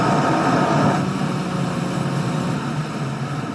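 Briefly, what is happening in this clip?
Car driving, heard from inside the cabin.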